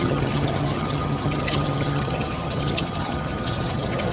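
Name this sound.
hose water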